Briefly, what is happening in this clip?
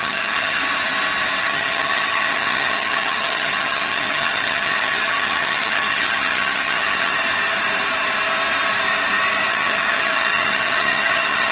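Kettle boiling.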